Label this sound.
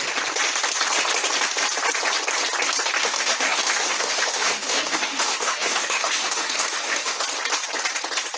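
applause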